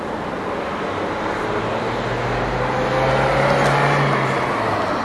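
City street noise of traffic, with a steady low hum that comes in about a second in and fades about five seconds in, and a faint gliding tone near the middle.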